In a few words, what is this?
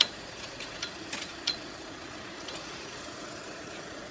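road traffic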